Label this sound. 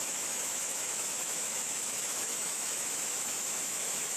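stream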